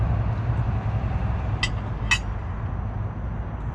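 Two sharp clinks about half a second apart, a metal fork striking a ceramic serving dish, over a steady low background rumble.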